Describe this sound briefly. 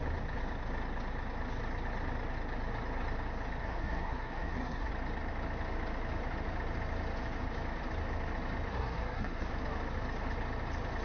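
Scania N113CRB bus's 11-litre six-cylinder diesel and Voith automatic gearbox working under way, heard from inside the saloon.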